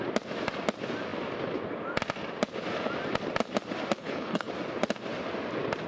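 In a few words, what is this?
firework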